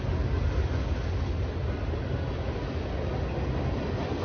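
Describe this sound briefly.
Freight train cars rolling past across a railway overpass.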